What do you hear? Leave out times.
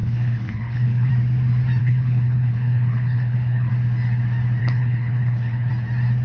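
A large flock of geese passing overhead in long skeins, a continuous overlapping chorus of honking calls. Underneath runs a steady low hum that is louder than the birds.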